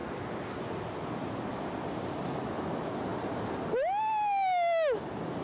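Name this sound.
ocean surf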